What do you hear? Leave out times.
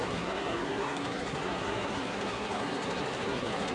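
Vintage John Deere two-cylinder tractor engine running steadily under heavy load as it drags a weight-transfer pulling sled.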